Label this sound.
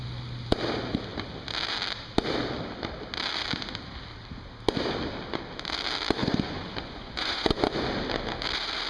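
fireworks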